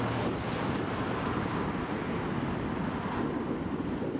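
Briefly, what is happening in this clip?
Traffic noise from passing road vehicles.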